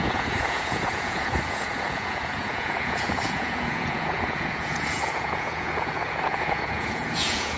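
Union Pacific diesel locomotive idling, a steady low engine rumble, with short hisses of air about two and a half, four and a half and seven seconds in.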